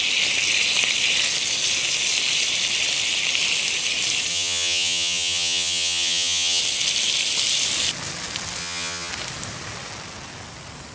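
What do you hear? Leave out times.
Food sizzling loudly in a small pan held over the fire of a wood-burning twig stove.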